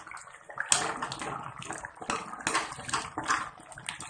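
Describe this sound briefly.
A ladle stirring a thin, simmering curry of taro and chicken in a kadai, the liquid sloshing with each of a series of irregular strokes.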